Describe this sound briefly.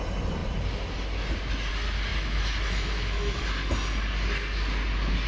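Rebuilt Merchant Navy class steam locomotive 35028 Clan Line working through the station.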